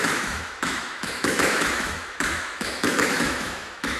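Tap shoes striking a hard floor in about ten quick, crisp taps grouped in short clusters: shuffle pickups and ball changes. Each tap rings out briefly in the hall.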